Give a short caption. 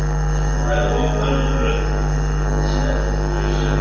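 Steady electrical mains hum with a buzzy stack of overtones.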